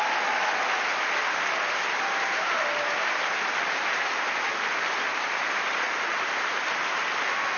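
A large opera-house audience applauding at the curtain call: dense, even clapping that holds steady throughout.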